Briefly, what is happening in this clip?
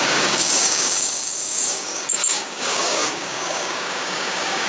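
Hwacheon CUTEX-160A CNC lathe parting off a SUS304 stainless steel workpiece under flood coolant.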